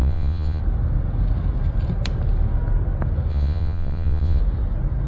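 A steady low outdoor rumble, like distant traffic or wind, with faint clicks as a cat eats wet food and one sharper click about two seconds in.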